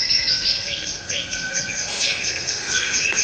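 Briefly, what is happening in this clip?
Recorded birdsong from a 4K nature-footage soundtrack: a busy chorus of high chirps and trills, with several runs of rapidly repeated chirps.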